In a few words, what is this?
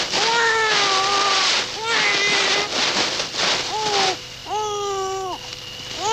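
baby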